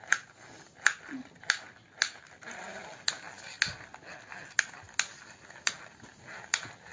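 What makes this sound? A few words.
toy tricycle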